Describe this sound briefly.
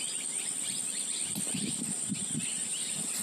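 Insects trilling steadily at a high pitch, with faint scattered bird chirps.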